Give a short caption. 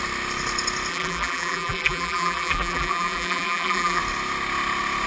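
Go-kart motor running steadily as the kart laps an indoor track, its pitch rising and falling with speed.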